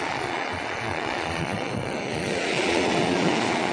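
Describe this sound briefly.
Small ocean waves breaking and washing up the beach.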